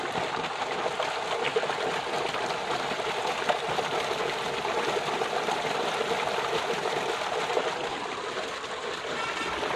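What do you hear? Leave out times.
Water gushing from a tubewell's outlet pipe into a concrete tank.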